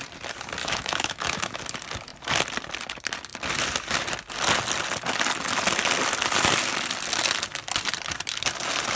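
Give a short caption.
Plastic wrappers of frozen mozzarella hot dogs crinkling as they are handled.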